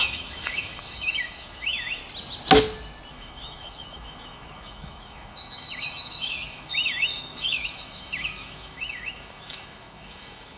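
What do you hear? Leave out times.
Hand-forged axe chopping into a wooden board on a wooden sawhorse bench.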